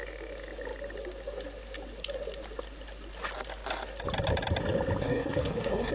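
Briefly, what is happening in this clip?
Underwater sound picked up through a dive camera's housing.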